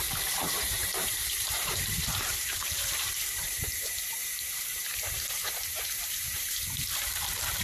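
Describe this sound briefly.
Water running from a tap and splashing over a cabbage as it is rinsed by hand, pouring into a concrete trough.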